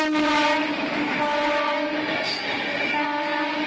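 Indian Railways WAP-7 electric locomotive sounding its horn in several loud blasts as it runs through the station at speed, over the steady rush of its coaches passing close by.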